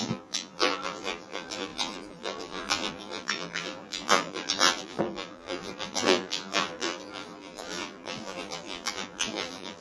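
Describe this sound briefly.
Close-miked eating sounds: wet chewing and lip smacking of chicken and noodles, with sharp crunchy bites of a raw green pepper, in an irregular stream of clicks and smacks.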